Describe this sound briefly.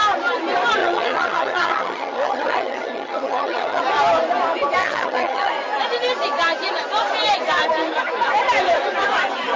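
Several voices talking loudly over one another, the lively chatter of a crowded open-air market.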